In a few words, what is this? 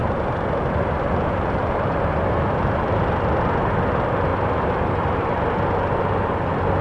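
boat engine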